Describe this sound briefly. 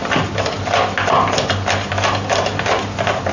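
Small hand screwdriver driving 2 mm metric screws into the plastic undercarriage mount of a foam RC plane.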